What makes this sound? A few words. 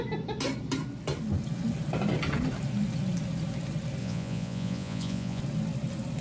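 frying food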